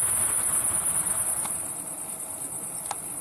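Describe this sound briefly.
Common grasshopper warbler (Feldschwirl) reeling.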